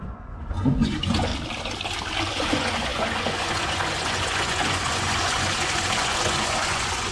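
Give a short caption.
Toilet flushing.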